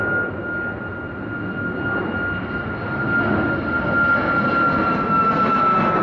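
Jet airliner's engines: a steady high whine that sags slightly in pitch near the end, over a rushing jet noise that grows steadily louder.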